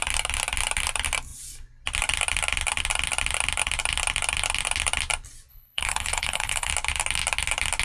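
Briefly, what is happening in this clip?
Typing on a Skyloong GK87 Pro mechanical keyboard with Gateron G-Pro Brown tactile switches and MDA-profile PBT pudding keycaps.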